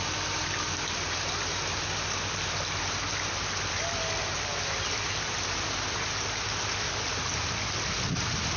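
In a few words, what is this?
stream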